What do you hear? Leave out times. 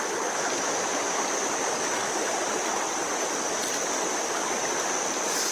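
Mountain stream flowing, a steady wash of running water, with a thin, steady high-pitched whine above it.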